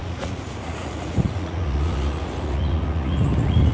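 Low steady background rumble, then a single sharp snap near the end as a bow is shot.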